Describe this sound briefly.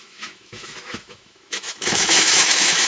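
Packaging being unwrapped by hand.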